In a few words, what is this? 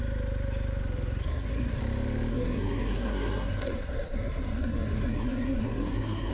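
motorcycle engine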